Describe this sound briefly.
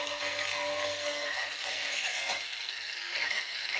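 A handheld electric power tool sanding a boat's rudder.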